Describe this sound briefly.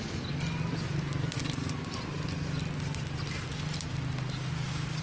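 Newly lit fire of dry straw and sticks crackling, with a few sharp pops scattered through it, over a faint steady low hum.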